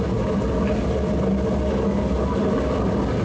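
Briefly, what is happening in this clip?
A loud, steady low rumbling drone with held tones from a projection show's soundtrack, played over outdoor loudspeakers.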